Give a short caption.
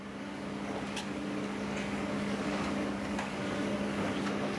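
A heavy machine's engine running steadily while a steel railcar body is scrapped, with scattered sharp knocks of metal.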